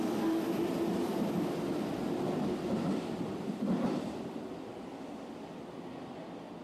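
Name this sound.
subway train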